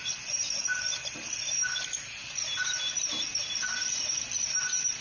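Ultrasonic dental scaler with its water spray, giving a high hiss and whine with small scraping clicks as it works tartar off a dog's teeth. Behind it, a short beep about once a second from the anaesthesia monitor.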